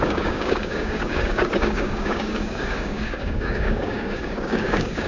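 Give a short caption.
Mountain bike running fast down a dirt trail: tyres rolling over dirt and the bike rattling over bumps, with wind rumbling on the microphone.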